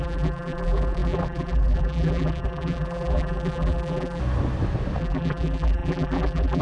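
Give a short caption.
Motorboat engine running steadily under way, with rushing water and wind on the microphone.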